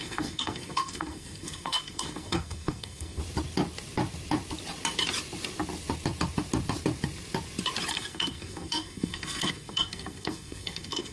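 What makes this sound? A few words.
stirring pan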